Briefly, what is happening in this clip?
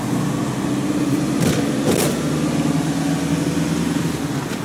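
Motorhome engine and road noise heard from inside the cab while driving, a steady low drone.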